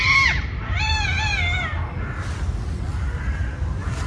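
Cats yowling at each other in a fight standoff: two loud, drawn-out, wavering yowls in the first half, then fainter yowls.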